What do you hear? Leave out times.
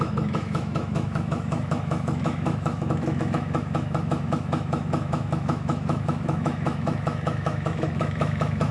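Yamaha SS110 underbone motorcycle engine idling steadily.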